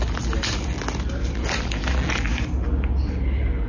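Gift wrapping crinkling and tearing as a tightly wrapped small gift is pulled open by hand, with scattered sharp crackles that thin out after about two and a half seconds.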